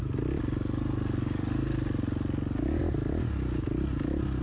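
Enduro dirt bike engine running close up under the rider on a trail ride, its revs rising and falling with the throttle.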